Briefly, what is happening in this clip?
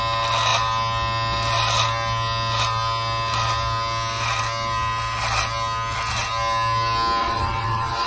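Brio Beardscape cordless beard trimmer with a 6 mm guard buzzing steadily as it cuts through a short beard. Frequent short clicks break in as the blades meet the hair.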